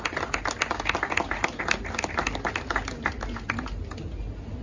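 Hands clapping in applause, with each clap distinct, thinning out and stopping about four seconds in.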